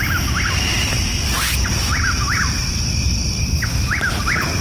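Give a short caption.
Woodland ambience: a steady high-pitched drone of insects.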